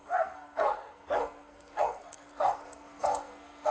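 Police dog barking over and over, about one short bark every 0.6 seconds, over a faint steady hum.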